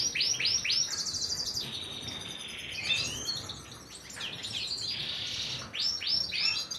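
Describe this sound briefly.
European goldfinches singing.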